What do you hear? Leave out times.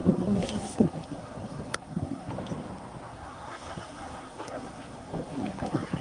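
Wind gusting on the microphone, with water splashing as a hooked fish is played and netted from the bank, and a few sharp clicks along the way.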